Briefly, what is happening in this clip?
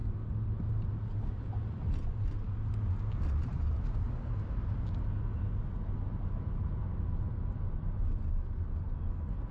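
Street traffic and road noise heard from a moving bicycle on a city avenue. A steady low rumble is broken by a few sharp clicks.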